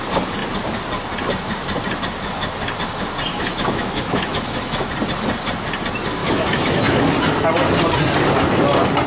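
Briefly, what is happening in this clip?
Narrow-gauge steam locomotive running, with clattering and the click of wheels on rail.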